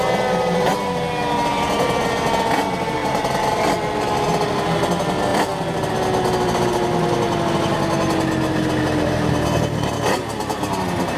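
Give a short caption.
Gilera SMT's two-stroke engine, fitted with an 80 cc Malossi MHR Team 7T cylinder kit, making a full-throttle power run on a rolling-road dyno.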